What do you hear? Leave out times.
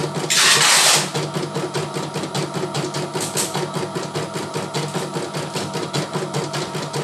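CNY E900 computerised embroidery machine stitching a design in rapid, steady strokes, with its motor humming. A few brief louder rasping noises cut in.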